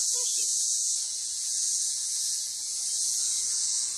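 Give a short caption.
Evening insect chorus.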